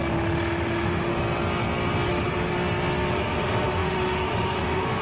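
Honda NSX's V6 engine pulling hard under steady full throttle in one gear, heard from inside the cabin, its note rising slowly and evenly as the revs climb.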